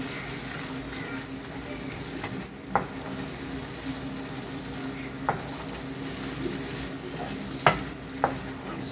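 Prawns frying in oil and spice paste in a frying pan, a steady sizzle, while a spatula stirs them and knocks against the pan four times.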